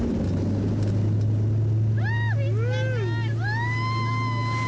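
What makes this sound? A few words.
boat engine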